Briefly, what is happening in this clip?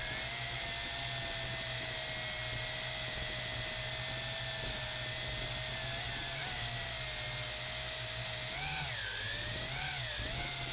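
Quadcopter drone's electric motors and propellers whining steadily at idle, heard from the drone's own camera.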